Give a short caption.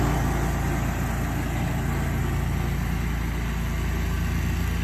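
Engine of an RC Mowers remote-control tracked slope mower running steadily as it cuts tall grass.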